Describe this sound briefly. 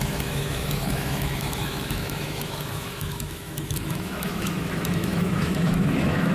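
TT-scale (1:120) model trains running on the layout.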